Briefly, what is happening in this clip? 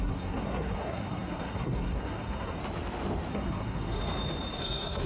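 Train running slowly over old jointed track.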